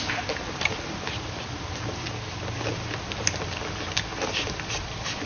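Newborn whippet puppies suckling at their mother: faint, irregular little clicks and smacks.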